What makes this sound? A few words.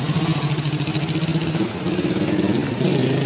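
engine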